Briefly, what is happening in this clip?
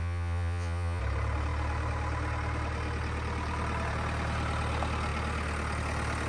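JCB 3DX backhoe loader's diesel engine running steadily as the machine works its bucket.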